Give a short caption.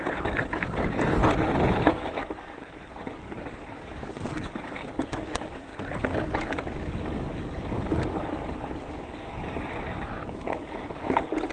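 Specialized Enduro 650b mountain bike rolling fast downhill on Maxxis Minion tyres over loose rock and gravel: a steady crunching noise full of small clicks and knocks.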